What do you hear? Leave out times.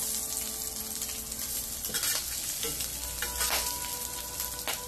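Smash burger patties frying in a hot cast iron braiser: a steady sizzle with irregular crackles and pops of spattering fat.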